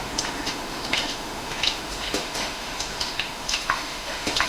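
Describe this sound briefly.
Sesame balls deep-frying in hot oil: irregular crackling and popping over a faint steady sizzle.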